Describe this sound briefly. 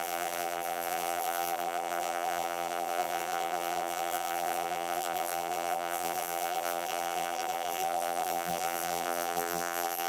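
Steady mechanical hum, one clear tone with a weaker one an octave below, running evenly throughout. Over it are a few faint clicks and brief squeaks as a hand screwdriver works the screws of a metal motorcycle engine cover.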